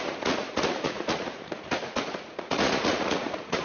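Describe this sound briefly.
Aerial fireworks display.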